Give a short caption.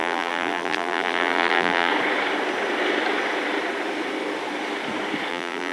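Steady mechanical drone of an engine.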